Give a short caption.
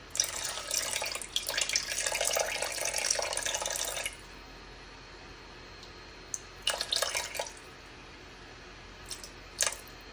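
Water poured from a glass cup into a rice cooker's inner pot of rice.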